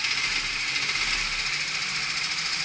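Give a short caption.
Rental go-kart's small single-cylinder engine running steadily, its pitch shifting up and down a little.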